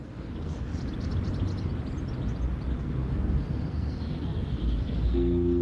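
Ambience fading in from silence: a low steady rumble with birds chirping. About five seconds in, a steady sustained chord of several tones comes in and grows louder.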